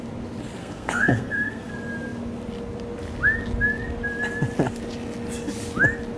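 Whistling: a short phrase of a rising swoop followed by a few held notes, repeated three times, over a steady low hum.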